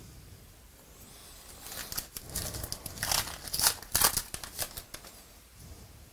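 Trading-card pack wrapper being torn open by hand, with crinkling of the wrapper. A run of tearing and crinkling about one and a half seconds in lasts roughly three seconds and is loudest near the middle.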